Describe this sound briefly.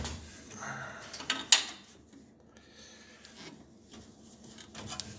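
Hands handling hoses and wiring behind a car's radiator: scattered clicks, light knocks and rustling as the hoses are routed.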